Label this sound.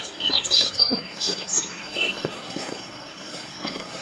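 footsteps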